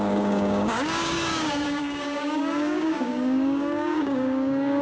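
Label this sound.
drag bike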